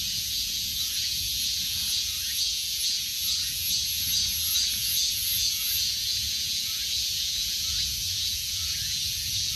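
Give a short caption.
Cicadas singing.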